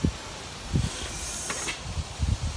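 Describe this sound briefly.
Power tailgate of a Honda Odyssey minivan opening: its motor runs steadily as the hatch lifts, with scattered light knocks and clicks.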